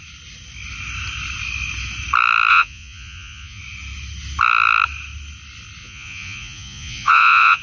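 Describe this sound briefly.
Gray treefrog calling close by.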